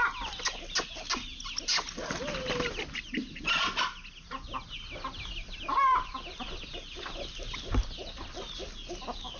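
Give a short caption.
Chickens clucking and calling, with many short high-pitched chirps and a few sharp clicks in between.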